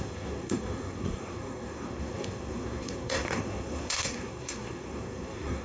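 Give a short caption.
Hands handling the plastic back panel of a large retro radio: scattered clicks and knocks, about eight in all.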